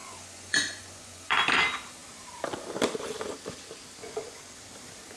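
A metal teaspoon clinking and tapping against pots and dishes: a few sharp knocks about a second apart, then lighter taps.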